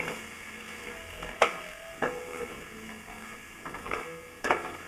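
Chopped onions and green peppers sizzling as they sauté in a stainless steel pot, stirred with a spoon that knocks sharply against the pot three times.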